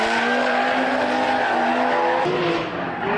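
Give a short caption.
Drift car engines revving hard, rising and falling again and again, with tyres squealing as the cars slide.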